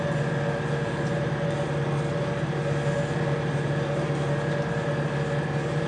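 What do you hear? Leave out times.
TNF 95 vineyard tractor's diesel engine running steadily while driving a Martignani mist sprayer through a spraying pass, heard from the driver's seat.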